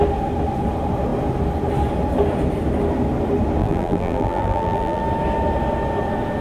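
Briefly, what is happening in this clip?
Inside a moving SMRT C151 metro train: steady running noise of the wheels on the track and the car body, with a high whine over it that drifts slowly lower in pitch.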